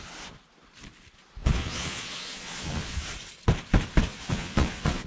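Heavy snow being cleared off a tent's fabric by hand. Nearly one and a half seconds in, a long rushing hiss of snow sliding off the fly, then several quick slaps and knocks against the fabric to shake the rest loose.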